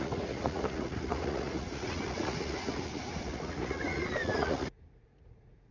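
Wind buffeting the microphone over the rush of waves on a choppy sea, cutting off suddenly about four and a half seconds in to a faint street background.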